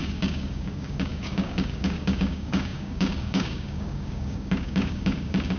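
Chalk writing on a blackboard: a quick, irregular run of sharp taps and clicks as symbols are written, with a short pause about two-thirds of the way through.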